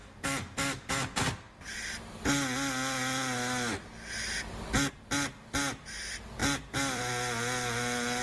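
Pneumatic air saw cutting through a plastic gauge pod: a run of short buzzing bursts, about three a second, then a steady buzz for a second and a half, more short bursts, and a steady buzz again from about six and a half seconds in.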